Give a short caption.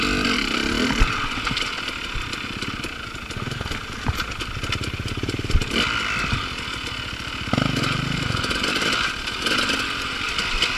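Enduro motorcycle engine revving up and down with the throttle while riding a rough dirt trail, with knocks and rattles from the bike over bumps.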